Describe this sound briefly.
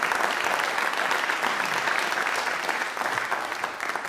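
A crowd of people applauding.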